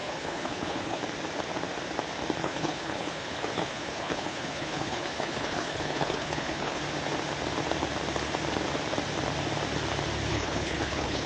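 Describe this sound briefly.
Steady rain falling on a surface, a dense even patter of drops.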